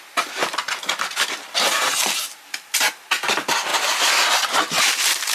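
Packaging being handled while a monitor is unboxed: molded pulp trays scraping and knocking, plastic bags and a foam wrap sheet rustling and crinkling in irregular bursts.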